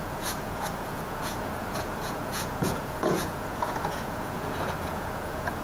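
Hands shifting and lifting a white plastic quadcopter out of its foam packing tray: faint scraping and rubbing of plastic on foam, with two knocks a little past halfway, the second louder.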